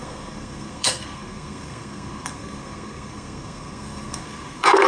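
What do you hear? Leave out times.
A dozen or so separate sharp clinks and knocks of metal espresso tools being handled and set down: the grinder's stainless dosing cup and the portafilter.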